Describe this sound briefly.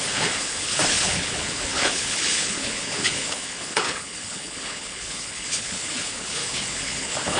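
Steam locomotive simmering on shed with a steady hiss of steam, while it is being disposed of.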